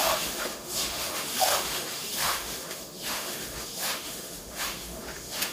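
Pot of thick purple yam (ube halaya) mixture at the boil, giving soft, short sounds at a steady pace, about one every three-quarters of a second.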